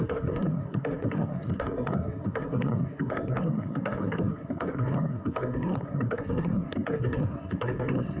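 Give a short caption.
Water-drop kadi making machine, a mechanical wire-forming machine, running continuously: a fast, steady clatter of repeated forming strokes over a steady hum.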